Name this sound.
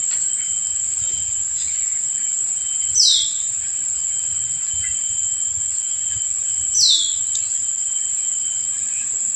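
bird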